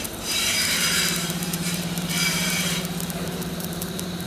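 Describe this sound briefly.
Arc welding on the steel floor plate of a truck bed: the arc crackles in short runs with brief pauses, over a steady electrical hum.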